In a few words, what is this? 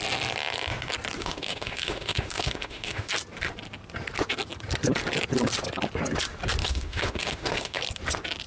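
duct tape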